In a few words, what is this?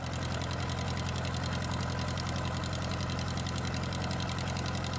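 aircraft engine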